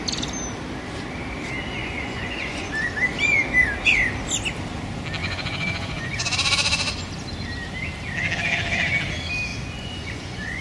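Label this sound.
mouflon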